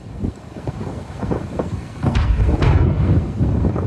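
Strong wind gusting and buffeting the microphone, with a low rumble that swells about two seconds in and two sharp cracks soon after.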